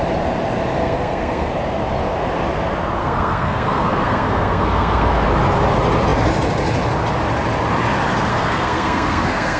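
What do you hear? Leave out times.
Steady rush of traffic from cars and trucks passing on a multi-lane highway, mixed with wind rumble on the microphone of a moving bicycle. The level swells as heavier vehicles go by.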